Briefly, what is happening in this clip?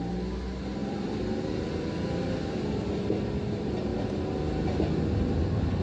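A Toyama city streetcar passes close by, its motors humming and its wheels rumbling on the street track, growing louder as it nears.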